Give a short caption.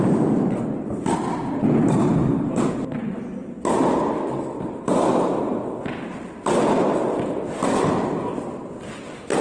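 Tennis rally.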